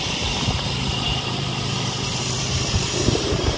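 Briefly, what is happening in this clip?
Concrete saw cutting sidewalk concrete, running with a steady high whine, while cars pass on the road with a low rumble that swells now and then.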